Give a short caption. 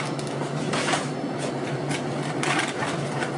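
Steady background hum of a food shop with scattered clicks and light clatter from food and paper boxes being handled.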